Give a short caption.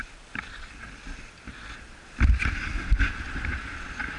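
Skis running over packed snow with wind rushing across the camera microphone.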